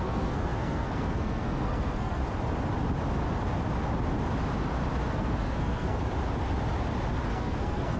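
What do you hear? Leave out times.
Steady road and wind noise of a car driving.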